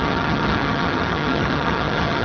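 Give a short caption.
Model airplane's motor and propeller heard from the onboard camera: a steady whine over rushing airflow noise.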